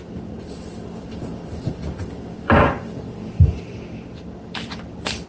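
Tarot cards and deck handled on a table: one sharp knock about halfway through, a duller thump just after it, and a few light card clicks near the end.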